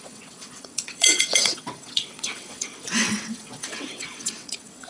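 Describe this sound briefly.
A child eating a soft meat dumpling: quiet chewing and mouth sounds, with scattered sharp clicks of chopsticks and a spoon against the plate.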